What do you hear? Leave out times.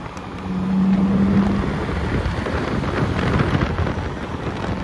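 Road noise from riding in city traffic, heavy wind rush on the microphone over passing engines and tyres.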